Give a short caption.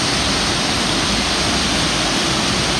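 Waterfall.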